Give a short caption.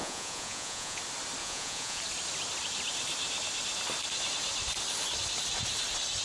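Steady high-pitched chirring of insects, with a few faint sharp clicks and brief rustles.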